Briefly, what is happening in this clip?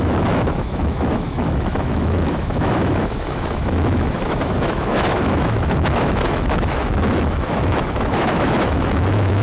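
Loud, steady wind buffeting on the phone's microphone from riding a moving motorcycle, with the motorcycle's engine and road noise running underneath.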